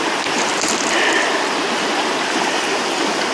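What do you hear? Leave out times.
Steady rush of the Kilchis River running over a shallow riffle.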